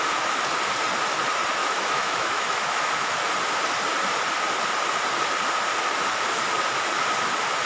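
Steady background hiss with a thin, steady high whine running through it, unchanging throughout.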